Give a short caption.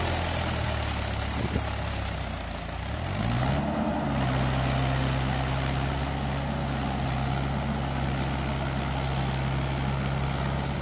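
Mahindra 575 DI XP Plus tractor's four-cylinder diesel engine running as it pulls a puddler through flooded paddy mud on cage wheels.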